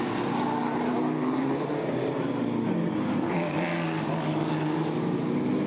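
Engines of several historic front-engined single-seater racing cars running at speed as a group passes close by, several engine notes overlapping, one dropping in pitch about two and a half seconds in as a car goes by.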